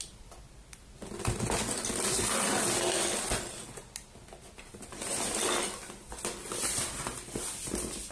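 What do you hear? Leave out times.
Cardboard box being handled and turned by hand: slow rubbing and sliding of cardboard.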